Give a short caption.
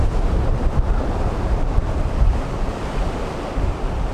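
Ocean surf breaking steadily on a sandy beach, mixed with wind buffeting the microphone in a low, gusty rumble.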